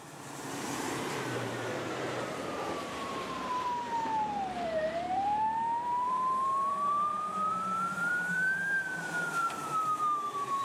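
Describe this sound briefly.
Fire engines passing on an emergency run.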